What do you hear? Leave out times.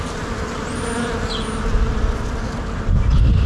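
Honeybees buzzing steadily as they forage on a flowering shrub, the hum of many bees together.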